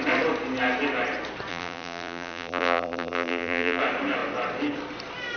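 Speech only: a man's voice speaking in Burmese, pausing briefly about halfway through.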